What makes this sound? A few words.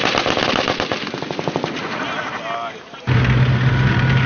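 gunfire; armoured vehicle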